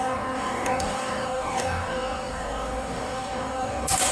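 Steady hum with a few faint ticks, then about four seconds in a short, loud crackle as a MIG welder's arc strikes on a steel exhaust pipe.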